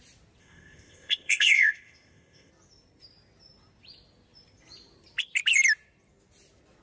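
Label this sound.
bulbul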